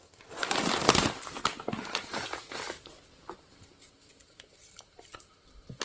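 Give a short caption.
Plastic sheeting and thin clear plastic cups crinkling and rustling in scattered bursts as lantana cuttings are handled, with short tearing sounds as a cutting's leaves are cut back to about half.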